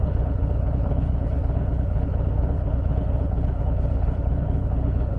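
Harley-Davidson Fat Bob's Milwaukee-Eight V-twin engine idling steadily with the bike stopped, heard from the rider's seat.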